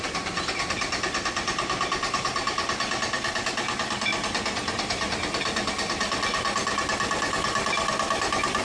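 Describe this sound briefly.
Electric corn mill running steadily as it grinds fresh corn into masa.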